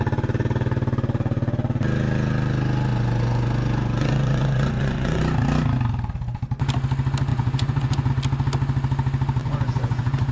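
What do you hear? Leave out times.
A small vehicle's engine running steadily as it is driven.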